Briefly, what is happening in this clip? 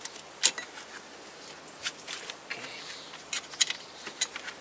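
Irregular light clicks and taps of hand work in a car's engine bay, from a socket wrench on a wiring-harness support bolt and the harness being handled. A few sharper clicks stand out.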